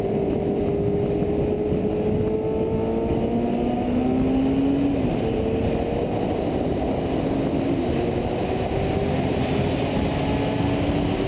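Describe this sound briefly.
Honda CBR1100XX Blackbird's inline-four engine running at track speed, heard through heavy wind rush on its onboard camera. The engine note climbs slowly and drops back a few times as the bike accelerates and shifts.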